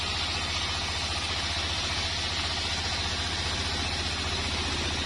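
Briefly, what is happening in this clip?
Large sawmill band saw running steadily, ripping sengon (albizia) wood into battens: a constant machine drone with a low hum under a broad hiss.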